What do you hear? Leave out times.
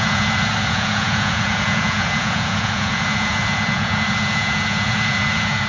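Case IH 7120 combine running while harvesting corn.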